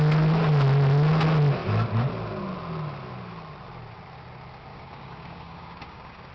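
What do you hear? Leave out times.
Nissan Patrol Y60's 4.2-litre diesel engine running low and steady.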